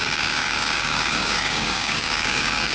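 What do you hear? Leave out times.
Electric dog grooming clippers running steadily as they shave through a dog's tightly matted, felted coat.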